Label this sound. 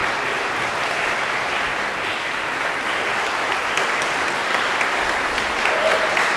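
applause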